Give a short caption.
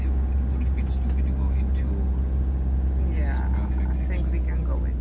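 Engine and road rumble heard inside the cab of a motorhome while driving. The low rumble is steady.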